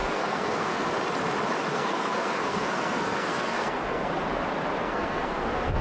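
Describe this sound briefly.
Shallow river rapids rushing over rocks.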